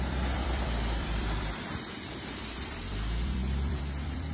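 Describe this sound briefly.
Dump truck's diesel engine running steadily while crushed gravel pours out of its raised bed through the open tailgate, a low engine hum under a rushing hiss of stone.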